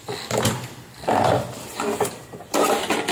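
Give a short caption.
Workbench handling noise: irregular knocks, clicks and clatter as multimeter test leads are put down and an inverter welder's circuit board on its metal mounting frame is picked up and moved.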